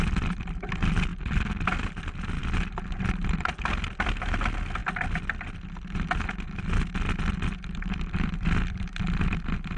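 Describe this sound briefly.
Steady ride noise from a camera on the handlebars of a vehicle travelling a dirt trail: a loud, continuous low drone with frequent rattles and knocks from the bumps.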